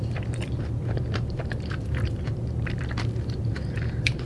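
Close-up chewing of a bite of fried potato latke with the lips closed: many small, irregular wet clicks and soft crunches. A low, steady hum sits underneath.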